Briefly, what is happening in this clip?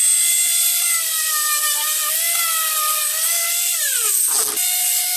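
Angle grinder with an abrasive disc running against a rusty steel ax head to strip it to bare metal. Its whine sags and recovers as the disc is pressed into the steel.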